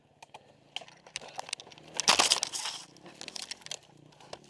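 Brush and twigs crackling and snapping as undergrowth is pushed through, with one loud rustling crash about two seconds in, over a Yamaha dirt bike's engine idling low.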